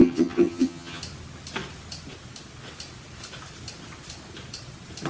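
Wall-hung cuckoo clock ticking steadily, faint even ticks, after a brief bit of voice at the start.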